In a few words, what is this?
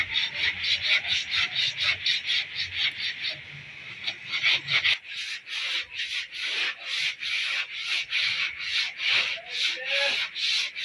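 sandpaper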